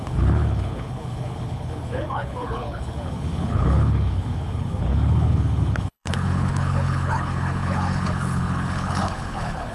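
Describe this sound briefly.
Off-road 4x4 engines working in deep mud: one engine revs hard.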